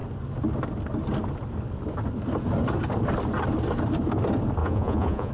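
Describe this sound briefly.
Jeep's engine running steadily at low speed while the cabin rattles and knocks over a rough, puddled dirt track, heard from inside the vehicle.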